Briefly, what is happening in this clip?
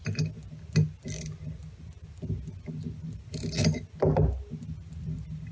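Metal hand tools and a carburetor body being handled on a towel-covered workbench: scattered clinks and light rattles of metal on metal.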